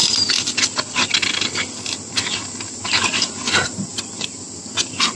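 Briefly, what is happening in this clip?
Polystyrene foam being broken and scraped by hand.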